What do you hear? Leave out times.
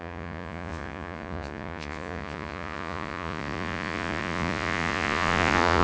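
A car passing close by on the street.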